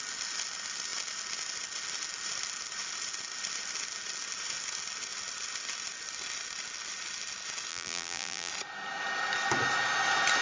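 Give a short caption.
Electric arc welding on steel bar: a steady crackling sizzle from the arc.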